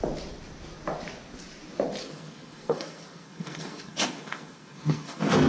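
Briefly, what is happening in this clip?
Footsteps and small knocks on a hard floor.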